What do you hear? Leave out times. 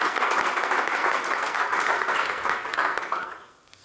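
Audience applauding in a lecture room.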